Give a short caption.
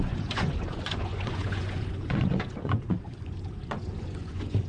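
Steady low rumble aboard a fishing boat at sea, with wind buffeting the microphone. Scattered short knocks and clicks run through it.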